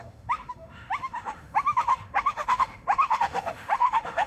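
A dog whining and yipping in short, high, rising-and-falling cries, sparse at first and coming thick and fast from about two seconds in.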